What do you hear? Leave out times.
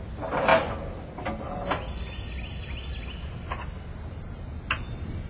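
Scattered metal clanks and knocks from the steel frame of a tree stand and its trailer being handled and set into place.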